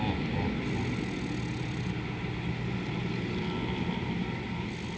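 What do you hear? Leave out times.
Distant engine with a steady low hum, slowly fading away.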